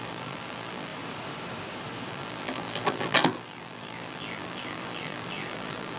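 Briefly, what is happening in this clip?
Scattered clinks, taps and short scrapes of hand tools on rusty sheet metal.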